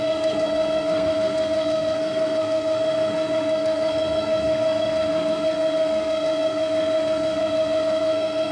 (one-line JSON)
{"title": "Saintes-Maries-de-la-Mer, Frankreich - Château d'Avignon en Camargue - Factory building, 'Le domaine des murmures # 1'", "date": "2014-08-14 13:39:00", "description": "Château d'Avignon en Camargue - Factory building, 'Le domaine des murmures # 1'.\nFrom July, 19th, to Octobre, 19th in 2014, there is a pretty fine sound art exhibiton at the Château d'Avignon en Camargue. Titled 'Le domaine des murmures # 1', several site-specific sound works turn the parc and some of the outbuildings into a pulsating soundscape. Visitors are invited to explore the works of twelve different artists.\nIn this particular recording, you can hear the drone of an old water pump which was once driven by steam, and is now powered by electricity. You will also notice the complete absence of sound from the installation by Emmanuel Lagarrigue in the same facility.\n[Hi-MD-recorder Sony MZ-NH900, Beyerdynamic MCE 82]", "latitude": "43.56", "longitude": "4.41", "altitude": "9", "timezone": "Europe/Paris"}